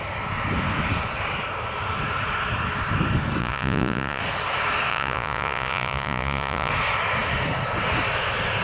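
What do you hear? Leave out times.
USAF RC-135U Combat Sent's four turbofan engines running at low power as the jet taxis after landing.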